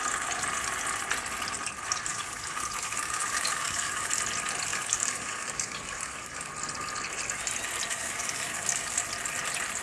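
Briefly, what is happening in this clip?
Freezing rain falling steadily on icy paving, a continuous fine pattering hiss.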